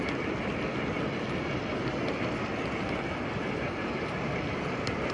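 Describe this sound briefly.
Model freight train of double-stack container well cars rolling steadily past on metal track, a constant rumble of wheels with a few sharp clicks scattered through it.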